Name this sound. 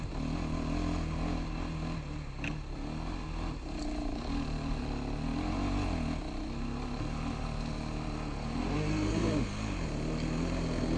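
ATV engine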